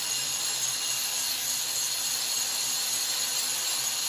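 Handheld angle grinder with a thin cutting disc running under load, cutting into a steel plate with a steady grinding hiss.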